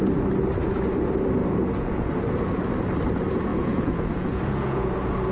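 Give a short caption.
Cat D5K bulldozer's diesel engine running steadily under load while pushing rock and dirt with the blade. Its pitch dips briefly and recovers several times.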